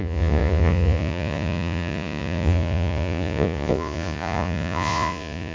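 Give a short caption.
Wheel loader's diesel engine revving up and down while its hydraulics work the leaf bucket, with a few sharp metal clanks from the bucket.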